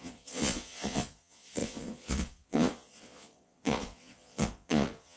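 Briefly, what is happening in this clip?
Rummaging in a cardboard box: a string of irregular rustles and soft knocks as hardcover books are shifted and lifted out of the packing material.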